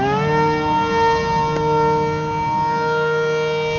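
Electric motor of a radio-controlled model jet throttled up for launch: a high-pitched whine that finishes rising in pitch in the first half second, then holds steady, fading slightly as the plane flies away.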